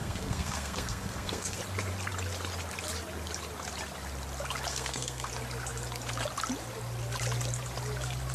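Riverside outdoor sound: a low, steady motor drone that grows louder about halfway through, with many short, scattered high chirps and ticks over it.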